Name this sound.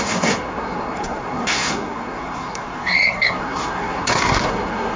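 hand saw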